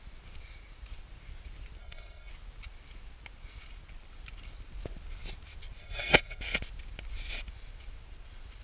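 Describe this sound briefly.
Footsteps on a rocky granite trail: irregular soft crunches and scuffs of boots on grit and stone.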